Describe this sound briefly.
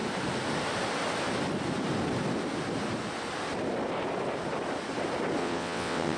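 Whitewater rapids of the Niagara River rushing over rocks: a loud, steady roar of churning water with small rises and falls.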